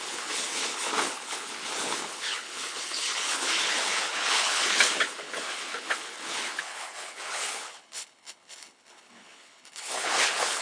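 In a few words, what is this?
rustling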